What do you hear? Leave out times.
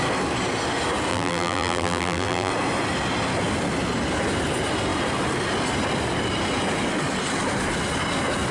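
Long container freight train's wagons rolling past at speed: a continuous loud rumble of wheels on the rails.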